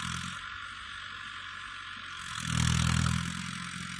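Mahindra Arjun 555 DI Ultra-1 tractor's four-cylinder diesel engine running steadily under load while pulling a cultivator through the soil. Its sound swells louder for about a second, a little past halfway. A steady hiss lies over it throughout.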